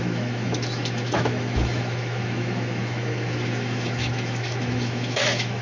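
Steady low hum, with two short sharp taps: one about one and a half seconds in and a slightly longer, louder one about five and a half seconds in.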